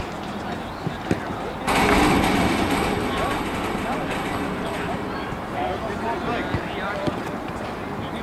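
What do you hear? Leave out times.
Open-air ambience at a football ground: scattered, indistinct voices of players and spectators talking and calling, with no clear words.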